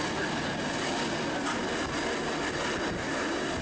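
1951 PCC streetcar running along the street track, heard from inside the car: a steady rumble of steel wheels on the rails, with a few faint clicks.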